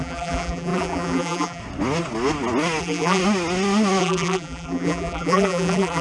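Yamaha YZ125's 125 cc single-cylinder two-stroke engine at full throttle on a motocross track, its pitch repeatedly climbing and falling as it revs through the gears. The throttle closes briefly about one and a half seconds in and again about four and a half seconds in, then it winds back up.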